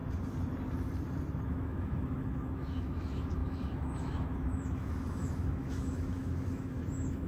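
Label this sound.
cat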